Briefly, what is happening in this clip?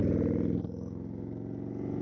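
Covered hopper cars of a Canadian Pacific manifest freight train rolling past close by: a steady rumble of steel wheels on rail.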